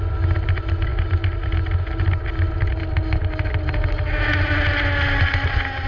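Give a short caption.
Ride on a Beaster BS11 electric scooter: steady low wind and road rumble.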